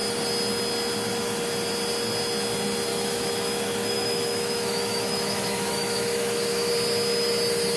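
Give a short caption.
Limtech Centaurus CNC router cutting ABS sheet: a steady spindle whine of several tones over the rush of its dust extraction, with the tones shifting slightly now and then.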